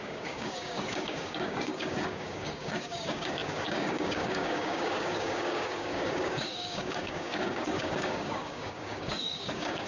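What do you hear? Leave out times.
Semi-automatic KN95 mask earloop welding machine running: an irregular clatter of clicks and knocks from its pneumatic mechanism.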